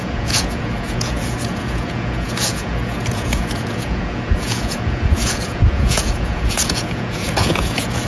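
Board-game cards being flicked through and slid against each other in the hands: scattered soft clicks and rustles, busier in the second half, with a low bump about six seconds in.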